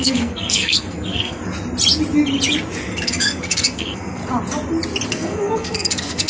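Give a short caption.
Budgerigars chirping and chattering.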